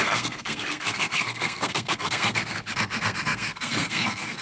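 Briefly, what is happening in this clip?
Pencil lead scratching and rubbing on paper in quick, uneven shading strokes, faint and close, with a couple of brief pauses late on.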